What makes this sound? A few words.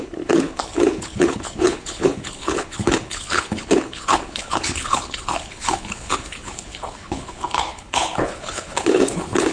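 ice chewing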